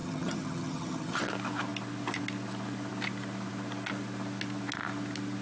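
LEGO puzzle box being handled: plastic bricks clicking and knocking in a few short, scattered clicks, the loudest about a second in and about four and a half seconds in, over a faint steady low hum.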